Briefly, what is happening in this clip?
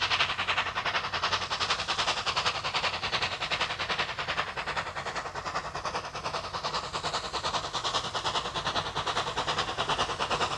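NSW C38 class steam locomotive 3801 working a passenger train upgrade.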